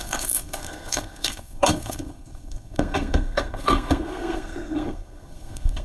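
Handling noise: scattered light clicks and rustling as the black plastic handle, hose and power cord of an unplugged RevAir hair dryer are picked up, moved and set down.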